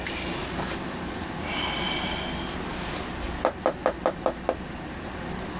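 About six quick, evenly spaced clicks, roughly five a second, from the front-panel controls of an RCA Senior VoltOhmyst vacuum-tube voltmeter being turned through several detent positions while the meter is set up for zeroing.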